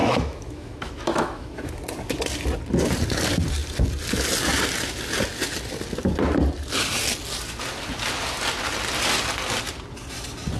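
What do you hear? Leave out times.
Plastic wrap crinkling and tearing as a sealed cardboard trading-card box is unwrapped and turned over by hand, with scraping and several sharp knocks of the box against the table.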